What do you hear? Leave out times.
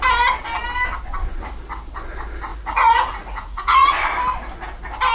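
Chickens clucking.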